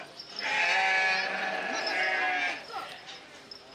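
A young goat bleating: one long, loud bleat of about two seconds, starting about half a second in.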